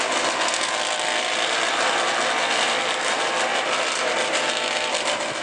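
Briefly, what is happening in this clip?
Drag-racing motorcycle engines running and revving at the starting line.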